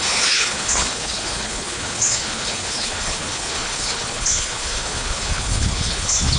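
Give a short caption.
Birds chirping over and over in short high calls, with a steady faint outdoor background.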